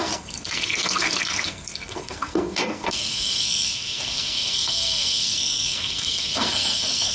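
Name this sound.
water splashing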